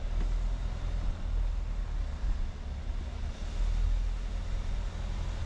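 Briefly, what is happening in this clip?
A car driving, heard from inside: steady engine and tyre rumble.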